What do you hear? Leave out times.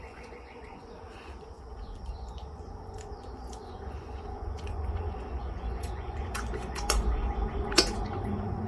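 Close-up mouth sounds of a person eating soft durian flesh: scattered wet smacks and clicks of the lips and tongue as he chews and sucks the fruit off his fingers.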